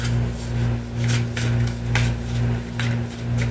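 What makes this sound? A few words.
hum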